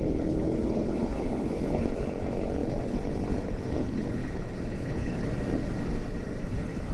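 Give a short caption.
Royal Enfield Super Meteor 650's 648 cc parallel-twin engine running steadily while cruising, heard from the bike with wind noise over the microphone and other motorcycles of the convoy around it.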